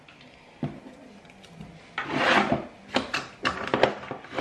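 Small items being handled and shifted in a desk drawer: a light knock about a second in, then two short rubbing, scraping swishes with a few small clicks between them.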